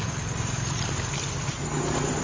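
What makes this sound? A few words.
insects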